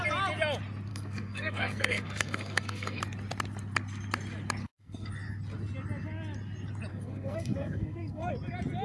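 Outdoor cricket ground: players and spectators shout as a lofted shot goes up, followed by scattered sharp claps, all over a steady low hum. The sound drops out briefly at a cut about halfway, then more voices call out across the field.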